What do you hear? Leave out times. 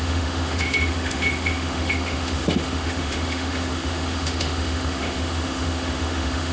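Hot water poured from a small camping kettle into a drip-coffee bag on a mug, a thin trickle with small clinks of the kettle and mug, over a steady low hum and hiss.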